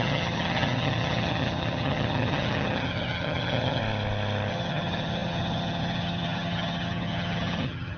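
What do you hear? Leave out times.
Case IH Magnum tractor's six-cylinder turbo-diesel running hard under full load while it pulls a weight sled in a tractor pull.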